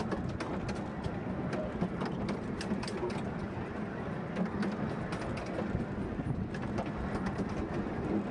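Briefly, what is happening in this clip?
15-inch gauge miniature steam train running, heard from an open carriage: a steady rumble of the wheels on the track with many sharp clicks, under wind on the microphone.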